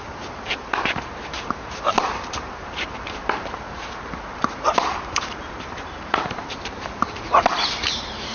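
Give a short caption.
Tennis rally: a ball struck back and forth by rackets with sharp pops.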